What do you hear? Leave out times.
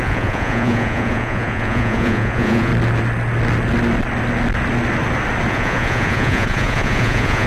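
Loud, steady rush of wind across the onboard camera microphone of a Flyzone Calypso electric RC glider in flight in strong wind, with a low hum from its motor and propeller underneath that comes and goes.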